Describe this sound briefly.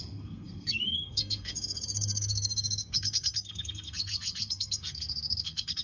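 Male red siskin singing.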